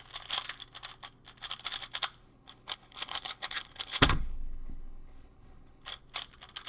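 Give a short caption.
Cubicle Labs Valk M speedcube being turned at full speed.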